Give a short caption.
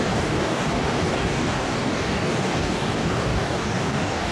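Ocean surf breaking, a steady, even rushing noise.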